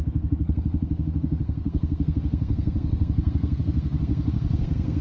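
Honda CRF150 dirt bike's single-cylinder four-stroke engine running at low revs, a steady, quick, even putter.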